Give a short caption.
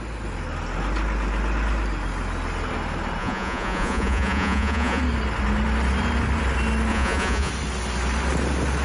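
Caterpillar IT28G wheel loader's diesel engine running under load and revving up and down as it works a dirt pile.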